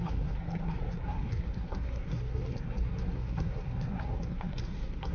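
Steady low rumble of a car's engine and tyres on asphalt, heard from inside the car as it drives. Light clicks come at irregular intervals, roughly every half second to a second.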